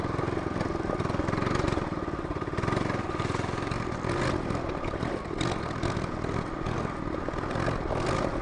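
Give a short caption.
Trailmaster MB200 minibike's small single-cylinder four-stroke engine running steadily under way, with frequent clattering knocks throughout.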